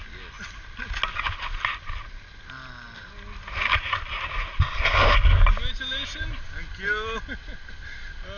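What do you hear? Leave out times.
Wind rushing over the camera as a tandem paraglider comes in low over gravel.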